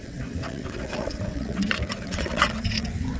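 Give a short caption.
Puppies wrestling in play on gravelly dirt: scuffling and scratching.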